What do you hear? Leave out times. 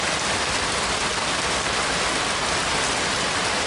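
Steady rain falling, an even hiss.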